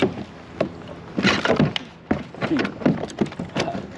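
A run of irregular knocks and thumps on the hull of an Old Town Sportsman 106 fishing kayak, several sharp ones every half second or so, while a hooked bass is fought alongside.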